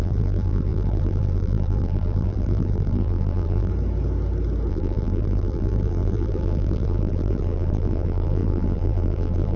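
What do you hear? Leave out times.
Fishing boat's inboard engine running steadily under way, a loud, unchanging low drone with an even hum.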